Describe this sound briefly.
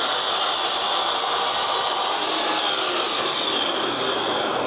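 Festool Kapex KS 60 sliding compound mitre saw running at full speed, loud and steady, its blade cutting a 45-degree mitre through a softwood board.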